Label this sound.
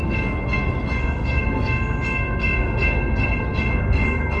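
crossing bell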